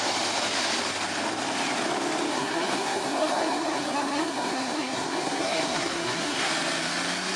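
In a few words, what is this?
diesel engine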